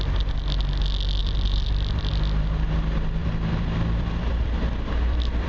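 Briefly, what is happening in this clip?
Land Rover 4x4 engine running at low revs while driving a rough track, a steady low drone whose pitch shifts slightly with the throttle.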